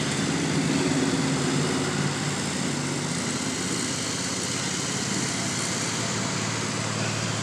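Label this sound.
lawn mower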